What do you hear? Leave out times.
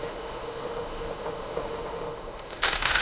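Wide-bladed knife slicing fresh ginger on a wooden chopping board.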